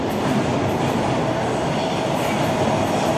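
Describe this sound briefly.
Bombardier Toronto Rocket subway train pulling into the station: a loud rumble of wheels on rail as the cars pass.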